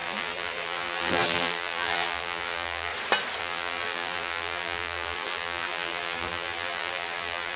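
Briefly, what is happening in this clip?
Steady rush of a river flowing close by.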